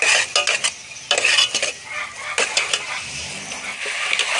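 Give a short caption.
Metal ladle clinking and scraping against a metal cooking pot in quick, irregular strokes.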